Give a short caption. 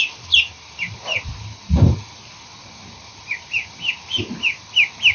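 Duckling peeping.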